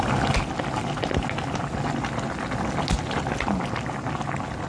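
Broth with beef and vegetables boiling in a pot, bubbling steadily, with a few sharp clicks over it, the loudest about three seconds in.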